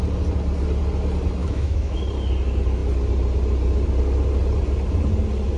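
Van engine and road rumble heard inside the cabin, a steady low drone as the van crawls along slowly.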